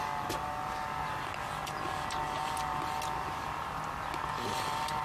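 Steady faint mechanical drone holding several even tones, with a few soft clicks scattered through it.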